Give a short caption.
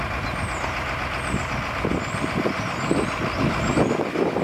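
The Detroit Diesel 8.2-litre V8 diesel engine of a 1983 Ford LN700 truck running steadily.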